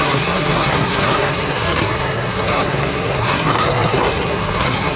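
A Ford farm pulling tractor's engine idling steadily while hooked to the sled, a low, even rumble.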